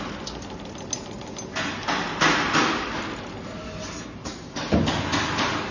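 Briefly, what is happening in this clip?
Automatic steel rule bending machine feeding and bending a strip of steel rule: a steady mechanical hum.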